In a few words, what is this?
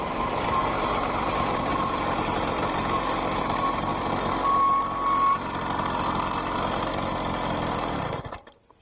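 motorized bicycle engine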